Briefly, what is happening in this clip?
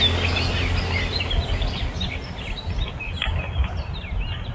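Birds chirping and twittering in quick short calls over a low steady drone, all fading out gradually.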